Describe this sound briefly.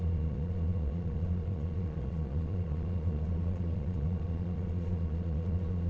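Cabin noise of an airliner taxiing after landing: a steady low rumble of the engines and rolling.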